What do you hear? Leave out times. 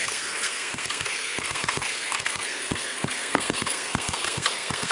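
Workshop vacuum sucking loose debris out of the cracks of an oak platter through a hose nozzle: a steady rushing suction with a thin high whine, broken by many irregular sharp clicks as bits rattle up into the hose.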